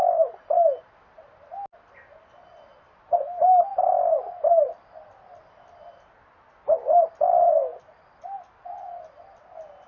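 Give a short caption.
Zebra dove calling with its staccato, rolling coo.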